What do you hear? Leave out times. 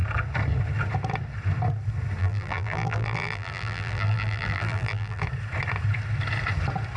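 Heavy wind buffeting on the microphone with rushing water and frequent splashes of spray from a Nacra 17 racing catamaran under sail.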